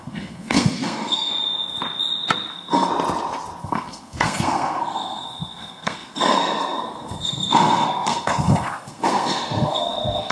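Tennis ball struck by a racket and bouncing on an indoor hard court: sharp hits, the loudest about a half and four seconds in, with smaller ball clicks later, and several short high squeaks in between.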